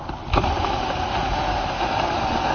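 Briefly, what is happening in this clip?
Cat 320N excavator drill rig's diesel engine running at a steady idle, a low rumble with a steady mid-pitched hum.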